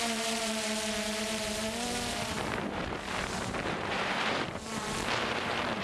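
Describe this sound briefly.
Multirotor drone's motors and propellers buzzing in flight, picked up by its onboard camera, the pitch wobbling up and down as the motors adjust.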